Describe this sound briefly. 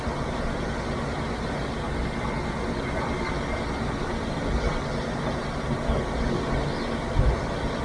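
Steady low mechanical hum with faint steady tones, broken now and then by brief low rumbles.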